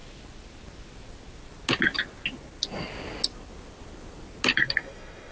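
Clicking from working a computer, heard over near silence: a quick cluster of clicks about two seconds in, two single clicks after it, and another cluster near the end.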